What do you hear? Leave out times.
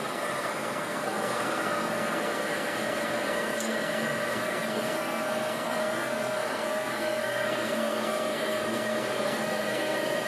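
Vertical milling machine running a friction stir weld: the spindle and rotating tool make a loud, steady motor whine with several held pitches as the tool stirs a water-cooled plate.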